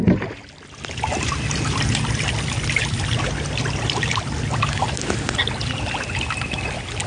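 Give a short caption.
A dense mass of hybrid magur catfish thrashing at the surface of shallow pond water: continuous splashing and sloshing, dotted with many small plops.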